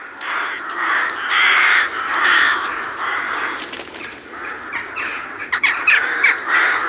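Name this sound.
crow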